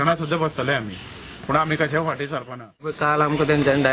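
Men speaking: one man talks with a short pause about a second in, then an abrupt cut near the three-second mark to another man speaking. A steady high hiss runs under the first man's speech and stops at the cut.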